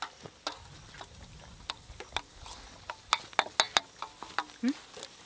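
Spatula stirring a thick spice paste in a steel bowl, knocking and scraping against the metal in a scatter of irregular clicks.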